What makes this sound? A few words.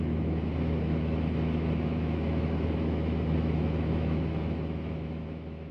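aircraft engine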